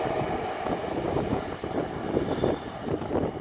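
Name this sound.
electric locomotive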